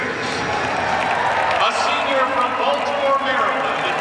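A public-address announcer's amplified voice in a large arena, speaking over the steady noise of a big crowd.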